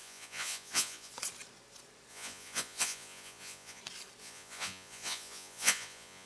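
Basketball trading cards being flipped through by hand, one card slid off the stack after another: a string of sharp card flicks and rustles, the loudest about half a second in and near the end.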